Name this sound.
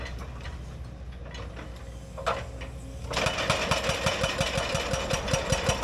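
hydraulic breaker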